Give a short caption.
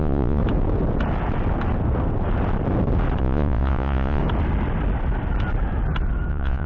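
Wind and road noise inside a moving pickup truck's cab with the sunroof open, the air rushing over the roof rack.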